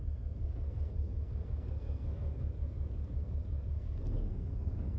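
Steady low rumble aboard a fishing boat at sea, with wind buffeting the microphone.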